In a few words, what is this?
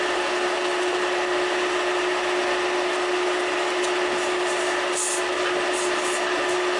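mixing bowl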